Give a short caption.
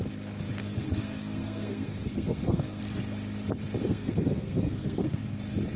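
An engine aboard a fishing boat running steadily with a low hum, with irregular light knocks and thumps over it.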